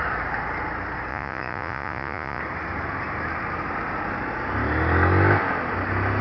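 Honda CG 160 Titan's single-cylinder engine running under a rush of riding wind on the helmet microphone. About four and a half seconds in, the engine revs up as the bike accelerates, dips for a moment, then pulls steadily again.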